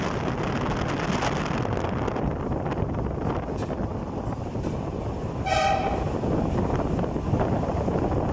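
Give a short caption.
A vehicle driving on a mountain road.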